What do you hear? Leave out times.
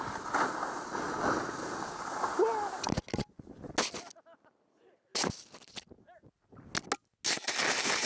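Snowboard running and carving over packed snow: a steady scraping hiss with wind on the microphone.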